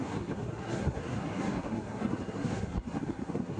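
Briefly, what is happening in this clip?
Steady running rumble of a steam locomotive's wheels on the rails, heard from the cab as it rolls slowly through a yard.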